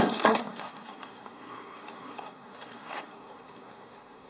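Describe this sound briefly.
A screwdriver and a GFCI receptacle being handled while wires are fitted to its terminal screws.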